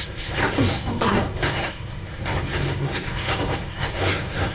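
A few light clicks and knocks from small objects being handled, the clearest at the very start and about a second in, over a steady low hum.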